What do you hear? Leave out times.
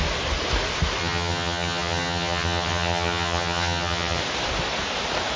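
Steady rushing of flowing water from a nearby stream.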